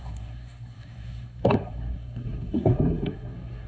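Two sharp knocks about a second apart as cut geode halves are handled and set down, over a low steady hum.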